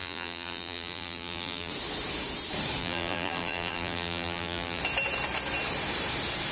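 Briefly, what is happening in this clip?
Loud, steady industrial hiss and machinery noise of an aluminium smelter's cast house, around the ingot casting line.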